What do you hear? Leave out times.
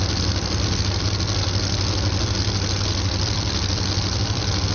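Top Door Slammer drag cars' engines running in a steady low drone, with no clear rise or fall in level.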